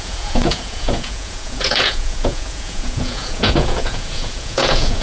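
A few scattered sharp clicks and light knocks, about five in all, over a steady low hum.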